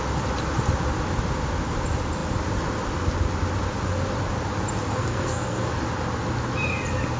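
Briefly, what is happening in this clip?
Steady outdoor backyard ambience: a continuous low hum and insect buzz.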